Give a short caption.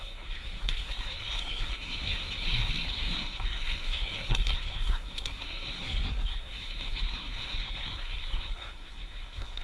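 Wind buffeting a helmet-mounted camera's microphone on a fast mountain-bike descent over a dirt trail, with tyre noise and short rattles and knocks from the bike.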